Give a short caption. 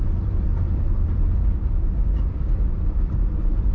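A 1979 Ford F-250 pickup being driven at steady speed, engine and road noise heard from inside the cab as a continuous low rumble.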